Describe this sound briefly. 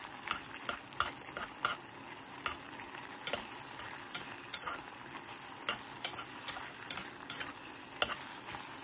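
Sliced pork and onion sizzling as it is stir-fried in a stone-coated pot.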